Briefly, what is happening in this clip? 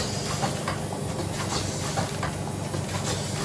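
QM CRTD 01 automatic cosmetic-pouch filling and sealing machine running through its cycle.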